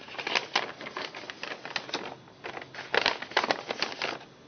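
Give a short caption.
Sheet of printed paper rustling and crinkling as hands fold and crease it into a gift bag, in irregular crackles of varying loudness.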